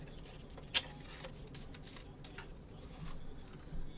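Hard plastic card holder handled in gloved hands: one sharp click about a second in, then light plastic rubbing and tapping near the end.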